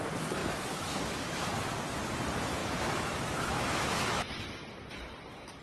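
Storm wind and heavy rain: a loud, even rush of noise that drops abruptly about four seconds in to a quieter rush of wind and rain with a few light taps.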